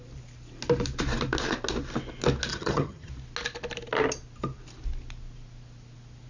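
Rapid clicking and clinking of small hard objects being handled on a work table for about four seconds, with a short ringing clink near the end, as supplies are handled to apply sealer.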